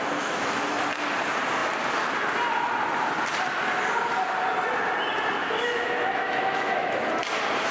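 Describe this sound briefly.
Hockey spectators shouting and calling out continuously, many voices overlapping, with occasional knocks of puck and sticks against the boards.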